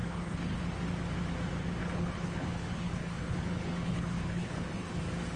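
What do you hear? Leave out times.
Claas Lexion and Fendt combine harvesters at work harvesting rapeseed: a steady engine drone over a broad rushing noise.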